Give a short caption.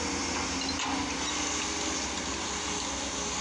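Diesel engines of excavators and dump trucks running steadily while soil is loaded. A few sharp knocks break through the drone.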